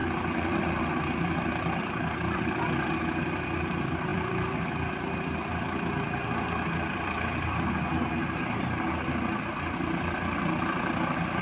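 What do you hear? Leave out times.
Helicopter idling on the ground: its turbine engines run steadily, with a constant high whine over a dense low engine rumble.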